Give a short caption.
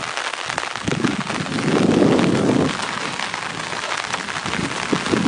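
Rain pattering on an umbrella held over the camera: a steady hiss with many small drop ticks.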